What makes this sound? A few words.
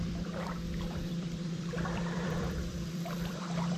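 motor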